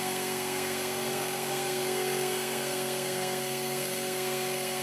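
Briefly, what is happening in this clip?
Milling spindle of a Voortman V310 plate-processing machine cutting a contour in steel plate: a steady machine hum with a level drone under it. It is louder.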